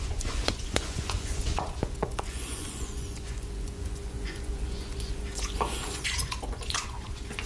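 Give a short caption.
Close-up wet mouth sounds of licking and sucking a chocolate lollipop with whipped cream, right at the microphone: a steady run of irregular wet clicks and smacks.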